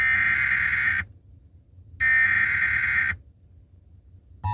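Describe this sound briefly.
Emergency Alert System tones from an FM broadcast, heard through a car radio's speaker.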